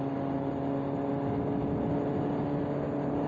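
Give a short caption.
Motorcycle engine running steadily while riding.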